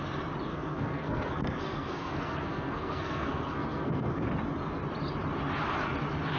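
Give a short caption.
Car driving along a town street: steady engine and road noise.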